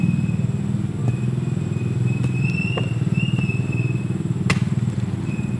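A small engine runs steadily with a low, evenly pulsing drone, under a thin high wavering tone. A few sharp clicks come through, the loudest about four and a half seconds in, and the sound cuts off suddenly near the end.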